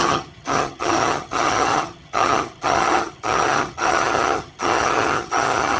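Handheld electric immersion blender pulsed on and off in a tall jar of tomato pizza sauce, its motor whirring in short bursts a little more than one a second as it chops the sauce smoother.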